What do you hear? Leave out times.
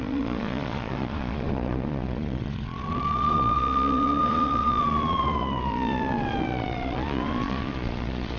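Dirt bike engine revving up and down repeatedly as the rider accelerates, with heavy wind noise on a helmet camera.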